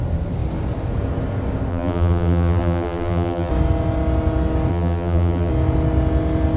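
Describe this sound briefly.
Sound-designed city ambience built from effects only: a steady low rumble of traffic and vehicles.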